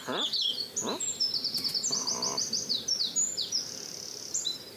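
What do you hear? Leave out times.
Birds chirping and trilling in quick high runs of notes.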